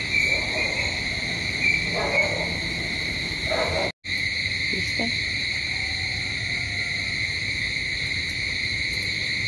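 Steady high-pitched trilling of crickets in the night, with a few faint distant calls over it. The sound cuts out for an instant a little after three and a half seconds in.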